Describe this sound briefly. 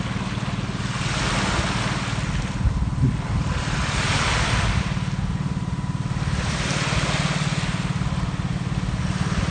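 Sea waves breaking and washing up a sandy beach.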